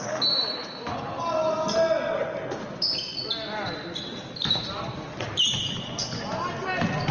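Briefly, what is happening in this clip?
A basketball game on a hardwood gym court: a ball dribbling and bouncing, sneakers squeaking, and players and coaches calling out, all echoing in the large hall.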